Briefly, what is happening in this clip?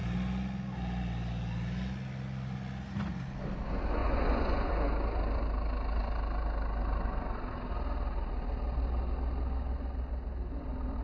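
John Deere 5050D turbo diesel tractor engine running and pulling under load, rising and falling in level through several spliced takes.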